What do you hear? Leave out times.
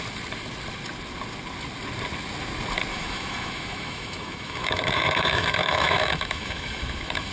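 Sea water lapping and splashing right at a camera held at the water's surface.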